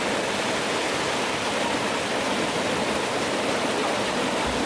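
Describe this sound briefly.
Stream water pouring steadily over a small rocky cascade close to the microphone: a loud, even rush of white water.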